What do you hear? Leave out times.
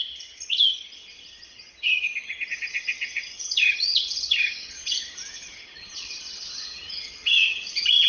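Several songbirds singing together, a steady overlapping stream of chirps, fast trills and rising and falling whistles.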